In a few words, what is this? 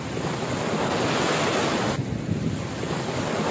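ocean waves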